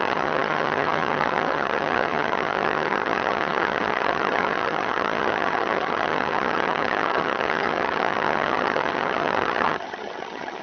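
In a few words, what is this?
stream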